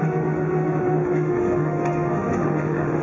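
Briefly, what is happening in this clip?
Cabin noise inside an Airbus A320 rolling out on the runway after landing: a steady rush of engine and airflow noise with a hum and whine from the jet engines.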